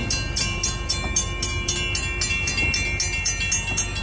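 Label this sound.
crossing bell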